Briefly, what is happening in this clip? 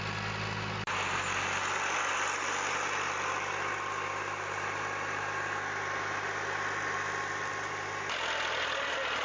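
New Holland Ghazi 65 hp tractor's diesel engine running steadily as it pulls an 11-tine cultivator through mud.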